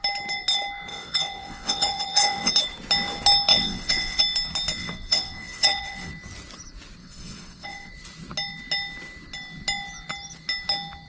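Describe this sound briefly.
Swiss cow bell on a grazing cow clanking irregularly, a ringing metallic tone struck in quick, uneven strokes with a few short lulls.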